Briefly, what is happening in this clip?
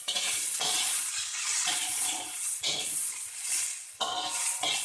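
Slotted metal spatula scraping and clacking against a metal wok as shallots and ginger stir-fry in sizzling oil.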